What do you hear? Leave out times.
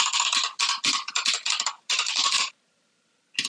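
Computer keyboard typing.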